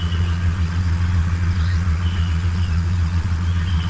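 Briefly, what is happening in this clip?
Wild birds calling over a steady low rumble.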